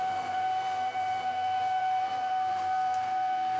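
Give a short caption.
Railway level-crossing warning alarm sounding one steady, unbroken tone.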